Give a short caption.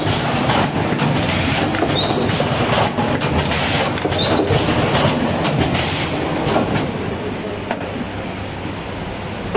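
Pneumatic rigid-box splicing machine running in continuous cycle.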